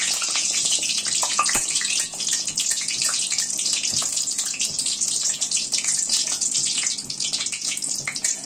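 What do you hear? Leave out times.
Malpua batter deep-frying in hot refined vegetable oil in a wok.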